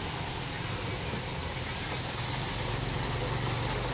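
Small step-through motorbike engine running as it rides through floodwater, a steady low hum that grows louder over the last second or two as it comes closer.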